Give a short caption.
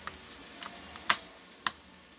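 Clicks and knocks of a graphics card and small tools being handled on a workbench.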